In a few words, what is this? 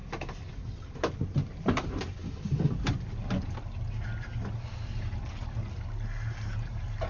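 kitchen items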